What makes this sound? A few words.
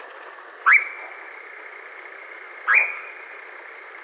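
nightjar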